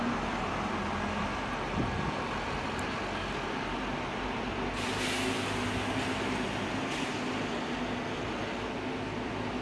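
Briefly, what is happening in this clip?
Diesel double-decker buses running as they pull away, with a short hiss of air brakes.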